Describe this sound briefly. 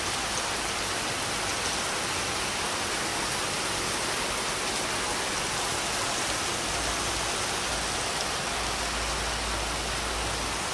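Steady rain falling, an even hiss that does not let up, with a low rumble now and then.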